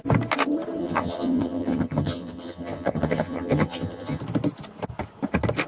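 Hand brush sweeping loose foundry green sand off a board into a dustpan: a run of quick, irregular brushing scrapes and light taps.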